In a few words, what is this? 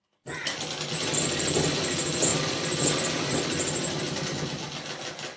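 sewing machine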